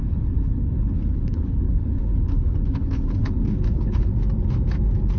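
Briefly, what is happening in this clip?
Steady low rumble inside the cabin of a jet airliner rolling along the ground, with a faint steady hum from its turbofan engines.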